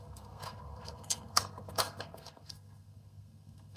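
Arms of a Holy Stone HS720 folding drone being swung open by hand, with three sharp plastic clicks between one and two seconds in as the arms lock out, and a few fainter handling ticks.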